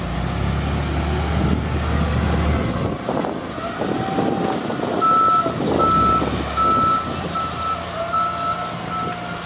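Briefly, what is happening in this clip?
Propane-powered Yale Veracitor 60VX forklift engine running as the truck drives and manoeuvres, its pitch rising and falling with the throttle.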